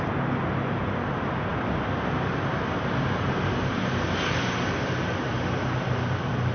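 Steady rushing noise with a faint low hum under it, with a brief brighter hiss about four and a half seconds in.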